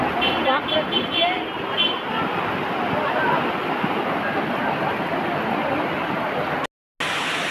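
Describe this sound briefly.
Floodwater rushing down a street in a steady, loud rush.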